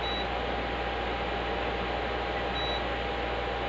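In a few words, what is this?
multimeter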